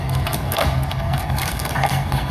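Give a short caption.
Plastic wrap being pulled and torn from its cardboard box: scattered light clicks and crinkles.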